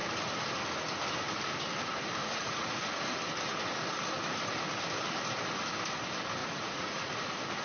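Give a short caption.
Heavy rain pouring down in a steady, dense hiss of drops, easing slightly in loudness over the stretch.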